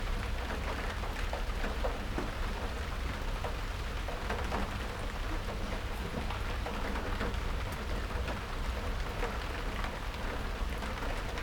Malvern Wells, Worcestershire, UK - Rain
Early on the morning of the longest day it rained after a long dry spell.
MixPre 6 II with 2 x Sennheiser MKH 8020s.